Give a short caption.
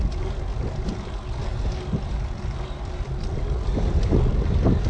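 Wind rumbling on the microphone of a moving bicycle.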